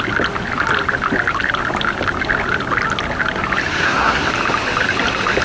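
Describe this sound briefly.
Flowing water in several recordings joined by sudden cuts.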